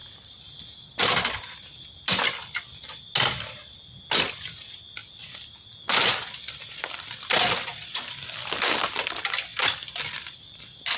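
Footsteps crunching on dry leaf litter, with twigs and stems cracking as someone pushes through forest undergrowth: about ten sharp cracks at uneven intervals. A steady high-pitched hum runs beneath.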